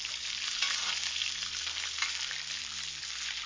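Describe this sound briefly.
Butter sizzling and crackling in a hot cast iron skillet around a seared elk tomahawk steak, while a spoon bastes the steak with the foaming butter.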